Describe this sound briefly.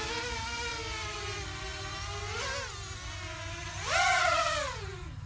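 Small quadcopter drone's electric motors and propellers whining, spooling up at lift-off and wavering in pitch as the throttle changes in flight.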